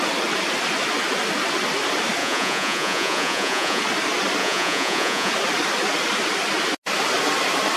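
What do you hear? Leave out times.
Steady rush of water pouring over a small waterfall at a rubber weir on an irrigation channel.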